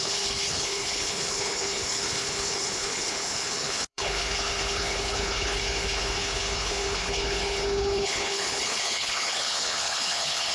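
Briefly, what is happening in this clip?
CNC router spindle running at high speed while its bit carves a green-painted wood board: a steady high whine and hiss of the cut.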